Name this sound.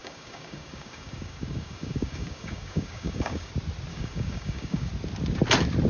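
fumarole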